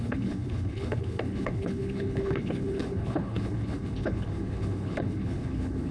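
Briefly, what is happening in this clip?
Irregular sharp clicks and scrapes of a screwdriver tip working in the access holes on the back of a Nissan Qashqai J10 steering wheel, levering at the driver airbag's retaining clips to release it.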